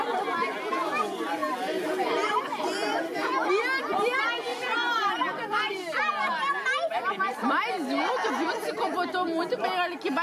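Several people talking at once: overlapping chatter of a small group of voices, continuous with no break.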